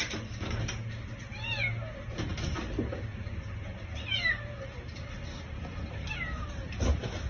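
A cat meowing three times, short calls that fall in pitch, with a few sharp taps of its paws against the glass storm door it is trying to get through, the loudest near the end.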